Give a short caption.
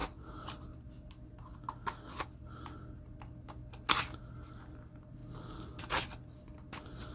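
Small cardboard knife boxes and foam packing peanuts being handled in a shipping carton: rustling and scraping.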